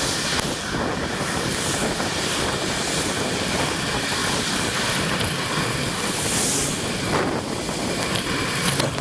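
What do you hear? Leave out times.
Road traffic on wet streets: vehicles passing, with the hiss of tyres on wet tarmac and wind buffeting the microphone.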